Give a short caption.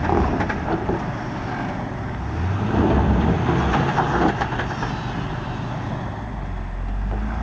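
Jeep Wrangler's engine working under throttle as it crawls up and over a rocky trail ledge, the engine note rising and easing as the driver feeds in throttle.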